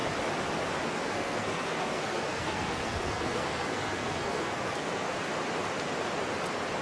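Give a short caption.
Steady rushing hiss with no distinct events.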